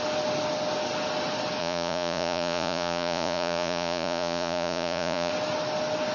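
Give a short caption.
Electrolux Precision bagless upright vacuum cleaner running steadily with its hose and wand in use: a constant rush of air with a steady high whine over it.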